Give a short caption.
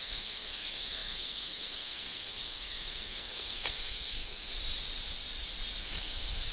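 Loud, steady insect chorus of cicadas in summer woodland.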